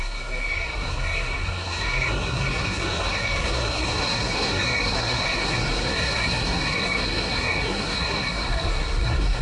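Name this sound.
reversing alarm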